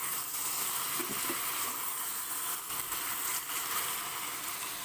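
Chopped onions and green chillies frying in ghee in a pan: a steady sizzle.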